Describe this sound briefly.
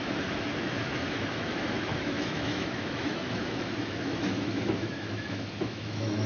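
Isle of Man Steam Railway carriage rolling along the rails with a steady rumble and clatter of wheels as the train runs slowly into a station.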